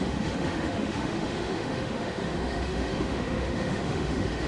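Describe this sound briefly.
Freight train of tank cars rolling past close by: loud, steady noise of steel wheels on the rails.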